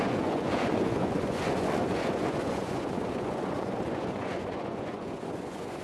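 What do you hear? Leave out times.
Indian passenger train running, heard from an open carriage window: a steady rumble of the coaches on the rails.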